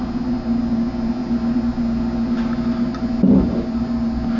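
Steady electrical mains hum, with a single brief knock about three and a half seconds in.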